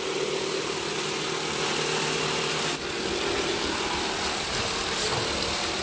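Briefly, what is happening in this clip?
Robot vacuum running.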